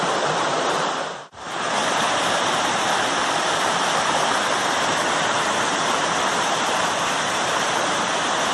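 Steady rushing of a small waterfall, water sheeting over a smooth rock slab. The sound drops out for a moment about one and a half seconds in.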